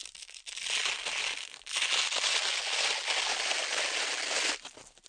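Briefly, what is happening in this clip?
Velcro strips being peeled apart by hand.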